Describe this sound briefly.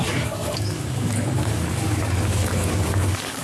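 A pot of soup broth boiling, bubbling steadily.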